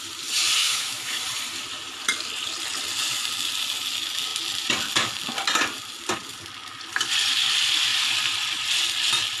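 Onion-tomato masala sizzling in a steel kadai as hot mutton curry is poured in. The hiss surges about half a second in and again near the end, and a steel ladle clinks against the pan several times.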